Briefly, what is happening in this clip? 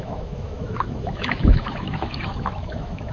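Kayak paddle strokes in calm water: the blade dips and splashes.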